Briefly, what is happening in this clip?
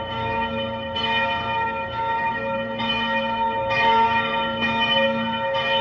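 Five-bell peal of Rüetschi-cast church bells (B°, d', f', g', b') with Pro-Bell clappers, starting up.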